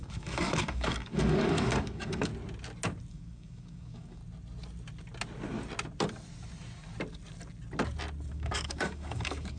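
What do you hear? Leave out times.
Scattered plastic clicks and knocks as the printhead and carriage parts of an HP OfficeJet 7612 inkjet printer are handled and lifted out.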